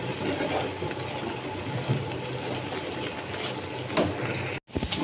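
Chhena, sugar and milk mixture for kalakand bubbling and sizzling steadily in a nonstick kadai over a gas flame as it cooks down and dries out, with a single light knock about four seconds in.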